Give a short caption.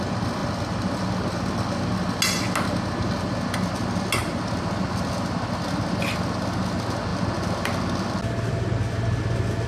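Steady mechanical hum of a kitchen appliance, with a few sharp knocks of cookware or utensils.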